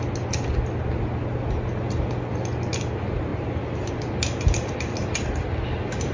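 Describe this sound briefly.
Light metallic clicks and taps of aluminium dog-wheelchair frame parts and hardware being handled and fitted together, coming irregularly, over a steady low hum.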